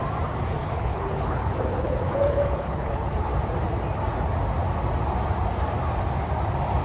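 Steady rushing of an indoor waterfall feature, with a murmur of crowd voices over it.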